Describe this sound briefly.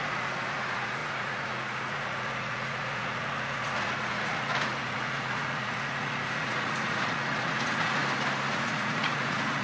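Farm tractor engine running steadily while pulling a tillage implement across a field, a constant drone with a low hum.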